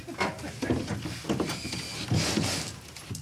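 Irregular light knocks and clatter of a wooden fascia board being handled and set into place against the roof framing.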